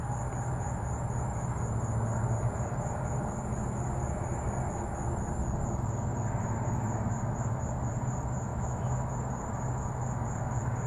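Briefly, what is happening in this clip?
A steady chorus of insects trilling, a high, finely pulsing tone, over a low steady hum.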